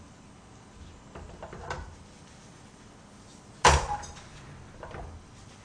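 A metal spatula scraping and tapping in a frying pan, then one sharp metallic clunk about three and a half seconds in as the pan is lifted off a portable gas stove, followed by a lighter knock.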